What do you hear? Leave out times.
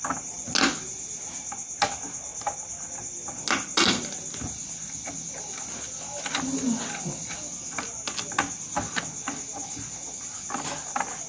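Scattered short knocks and clicks as hands handle an opened portable FM radio, its case, circuit board and wiring, over a steady high-pitched chirring in the background.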